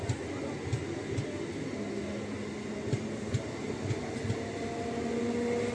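EMU local train coaches rolling past on the adjacent track: a steady rumble with scattered wheel clicks over the rail joints, and a low hum that comes in about two seconds in and rises a little.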